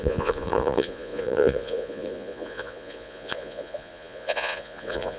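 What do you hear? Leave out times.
Underwater sound picked up through a spearfisher's camera: scattered sharp clicks and crackles over a low hum.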